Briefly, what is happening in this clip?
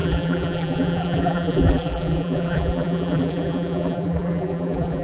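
JR Central Series 313-3000 electric train rolling slowly past.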